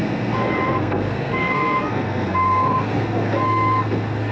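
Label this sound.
bulldozer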